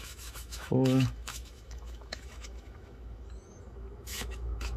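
Pokémon trading cards being slid through by hand, card stock rubbing against card with a few soft flicks.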